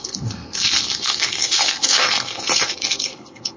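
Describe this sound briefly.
Foil wrapper of a baseball card pack being torn open and crinkled.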